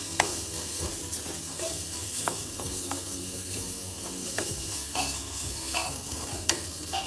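Chopped onions, garlic and ginger sizzling in oil in a metal wok while a steel ladle stirs and scrapes them, clicking irregularly against the pan.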